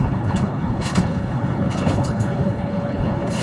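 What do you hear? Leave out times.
Hidromek 370 hydraulic excavator's diesel engine running steadily under load as its bucket pushes against a marble block.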